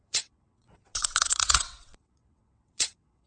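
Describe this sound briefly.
Eggshell crackling and crunching as a speckled shell is picked off with tweezers. It comes as about ten short bursts with small clicks between them.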